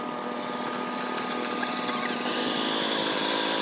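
A steady mechanical whirring, like a small motor running, made of several even tones that shift slightly and grow a little louder near the end.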